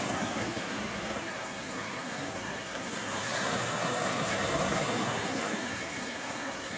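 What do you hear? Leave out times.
Small waves breaking and washing up on a sandy beach.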